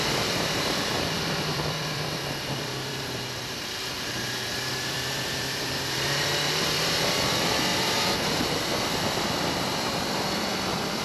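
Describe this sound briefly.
Motorcycle engine running on the move.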